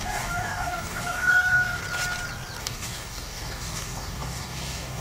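A rooster crowing once, one long call of about two seconds beginning just after the start.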